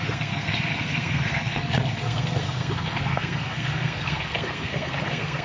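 A small motor running with a steady low hum, and a single sharp click about one and a half seconds in.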